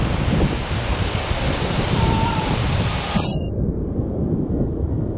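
Steady hiss of a flooded river rapid rushing over rock ledges, with wind rumbling on the microphone. About three seconds in, the hiss drops away suddenly, leaving mostly a low rumble.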